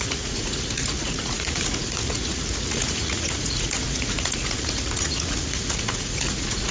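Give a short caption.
Snow sounds: a steady fine crackle with many small, irregular ticks and pops scattered through it, with no regular rhythm.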